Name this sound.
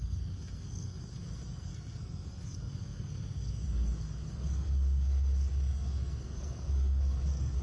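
road traffic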